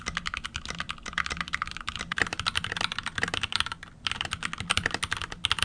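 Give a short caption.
Rapid typing on mechanical keyboards: a dense, steady stream of key clacks. Two different boards are typed on in turn, first standing on a bare desk.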